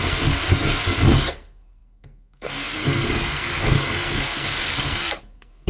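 Cordless drill boring out screw holes in a thin metal motherboard backplate to enlarge them. It runs in two goes: it stops about a second in, starts again a second later, and stops for good about a second before the end.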